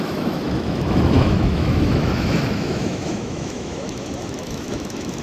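Wind buffeting the microphone, mixed with the rustle of a jacket close against it as an angler handles his rod and spinning reel. It is a steady, rough noise, heaviest in the low end.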